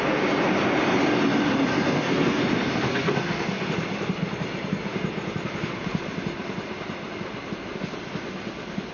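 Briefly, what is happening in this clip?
Heritage passenger carriages of a steam excursion train rolling past at speed, their wheels clattering over the rail joints.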